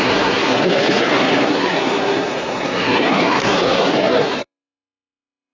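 Surf washing onto the beach with wind on the microphone, a steady rush that cuts off to dead silence about four and a half seconds in.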